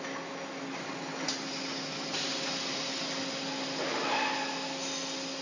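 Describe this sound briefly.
Pneumatic clamp cuber at a concrete block plant, working over a steady machinery hum.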